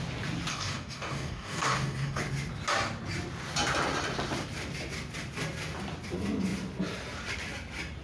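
Rustling and rubbing of a cloth wash bag being fitted around a ceiling cassette air-conditioner unit for a wet service, with two sharp knocks about one and a half and two and a half seconds in.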